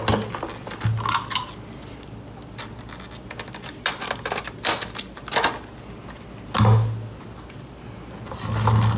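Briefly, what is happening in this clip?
Irregular clicks, taps and rustles of gloved hands handling a die-cast toy semi truck and trailer on a cloth.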